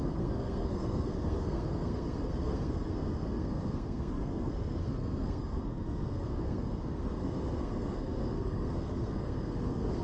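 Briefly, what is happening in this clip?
Car driving on the road.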